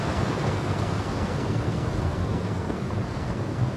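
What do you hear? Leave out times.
Mountain stream water gushing over rocks.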